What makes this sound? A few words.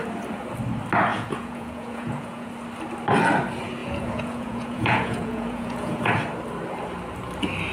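cutlery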